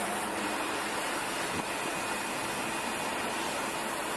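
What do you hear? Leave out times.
Steady background noise of construction-site machinery running.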